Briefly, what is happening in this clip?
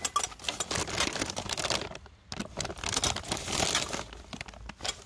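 A plastic bag crinkling and small glass jars clinking as the bag of discarded artificial flowers and glassware is handled. The sound comes in two dense stretches.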